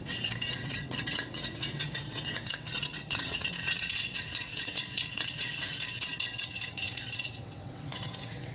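Dense crackling and crinkling of a small white packet as a long-tailed macaque picks at it. The crackling stops about seven and a half seconds in and comes back briefly near the end, over a steady high insect drone.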